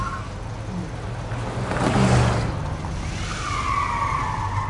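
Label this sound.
tyre squeal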